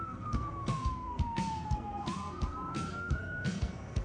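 Fire engine siren wailing: one tone slides down for about two seconds, then sweeps quickly back up and stops shortly before the end. Under it runs a steady beat of sharp knocks.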